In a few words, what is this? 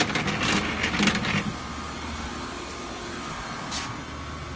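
hum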